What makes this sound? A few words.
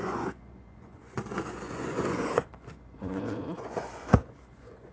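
packing tape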